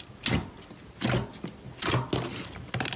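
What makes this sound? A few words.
slime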